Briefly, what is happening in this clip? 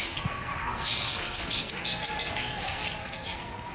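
Small birds chirping: quick clusters of short, high notes, several times over, against faint outdoor background noise.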